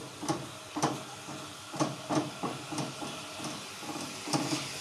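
A spatula knocking and scraping against a nonstick wok as sliced onions are stirred in hot oil: about a dozen irregular clacks over a steady sizzle.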